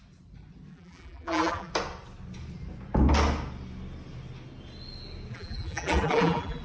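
A wooden interior door being handled: a few sharp knocks and clunks, the loudest about three seconds in and two close together about six seconds in, over a low steady hum.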